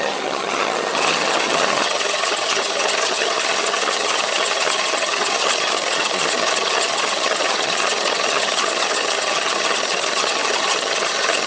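Toy live-steam stationary engine running fast from about a second in: a rapid, even chuffing of the piston over a steady hiss of steam.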